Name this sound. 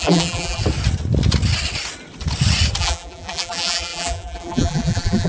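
wind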